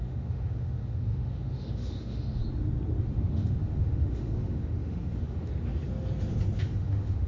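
Steady low outdoor rumble, with a short run of bird chirps about one and a half seconds in.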